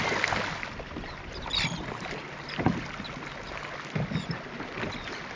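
Water lapping against the hull of a small aluminium boat drifting with the engine off, with a few light knocks against the hull.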